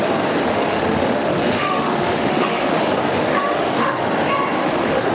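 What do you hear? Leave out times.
Dogs barking in short bursts several times over steady crowd chatter in a busy dog-show hall.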